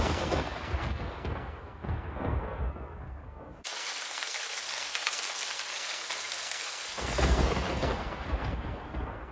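Thunderstorm: a loud thunderclap at the start rumbling away over about four seconds, then heavy rain starting suddenly, with a second roll of thunder over the rain about three seconds later.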